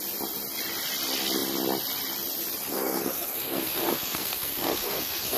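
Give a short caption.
Pressure washer running steadily, its pump motor humming under the hiss of the water jet blasting dirty wooden decking.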